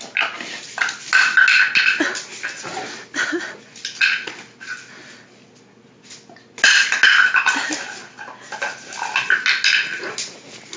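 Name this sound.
object on floor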